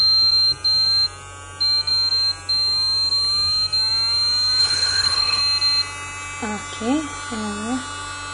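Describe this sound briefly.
IMD-207 electric nail drill's handpiece motor running and speeding up.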